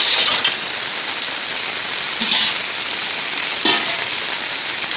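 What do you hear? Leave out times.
Heavy rain falling steadily, a constant hiss.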